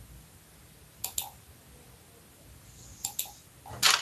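Two quick pairs of small sharp clicks, about two seconds apart, against near silence in a small room.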